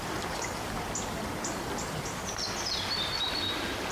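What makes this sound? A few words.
birds, wind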